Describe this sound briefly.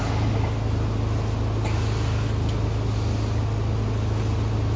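Cabin sound of a moving ADL Enviro400ER double-decker bus.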